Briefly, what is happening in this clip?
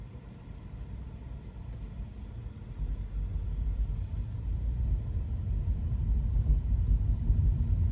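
Road noise heard inside a moving taxi.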